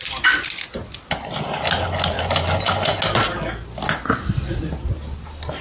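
Metallic clinks and rattles of a small brass Squire padlock and the ring hanging on its shackle, handled and knocked against a bench vise as it is set into the jaws and clamped. Many quick irregular clicks come in two busy spells, with softer handling rubs between.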